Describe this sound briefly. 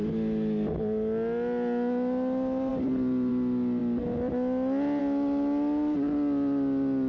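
Suzuki GSX-R1000R's inline-four engine running hard through its exhaust. The pitch rises and falls over the bends, and the note breaks off briefly now and then.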